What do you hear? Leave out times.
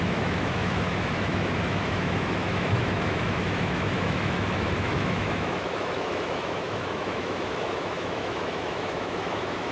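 Steady, loud rushing noise.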